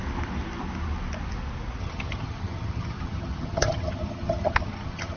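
Squirrel eating at a seed tray close to the microphone: scattered small clicks and ticks of seeds being cracked and picked over, with a few sharper cracks a little past the middle, over a low background rumble.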